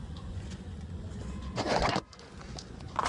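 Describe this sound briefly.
Rustling and clattering in several bursts.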